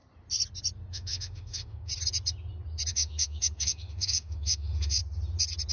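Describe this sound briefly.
Nestling birds cheeping inside a nest hole in wood.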